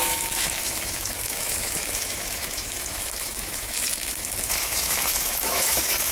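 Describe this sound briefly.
Fish pieces shallow-frying in oil in a wok, a steady sizzle, while a metal spoon scrapes and turns them.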